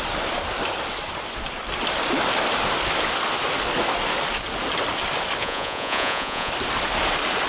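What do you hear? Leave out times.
Open-ocean waves and rushing water around a sailboat under way, with wind buffeting the microphone.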